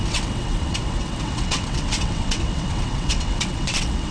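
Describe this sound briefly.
Butterfly knife (balisong) being flipped and twirled: irregular sharp metallic clicks as the handles swing open and shut, over a steady low hum.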